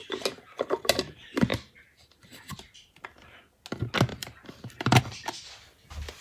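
Food processor's plastic lid and motor unit being handled and lifted off the glass bowl: a run of irregular light plastic clicks and knocks, thinning out about halfway, then a few more.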